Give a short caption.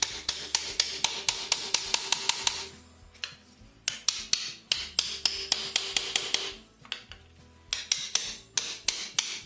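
Hammer driving new wooden spokes into a wagon wheel hub.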